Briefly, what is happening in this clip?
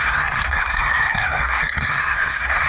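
Losi Mini-T RC truck driving on asphalt, heard from a camera mounted on the truck: its electric motor and gears whine, rising and falling in pitch several times as it speeds up and slows down, over a loud rough rumble of its small tyres on the pavement.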